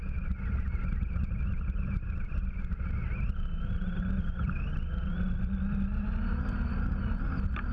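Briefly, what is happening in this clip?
Onboard sound of an Axial RC truck driving through deep snow: the motor and gears whine, rising and falling in pitch with the throttle, over a heavy rumble from the chassis and the snow against the body.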